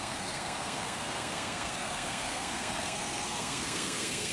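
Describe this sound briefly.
River water rushing over a rock shelf toward the edge of a waterfall.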